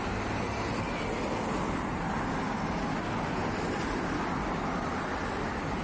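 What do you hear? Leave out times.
Steady city street traffic: cars driving past on the road beside the pavement, a continuous noise of tyres and engines.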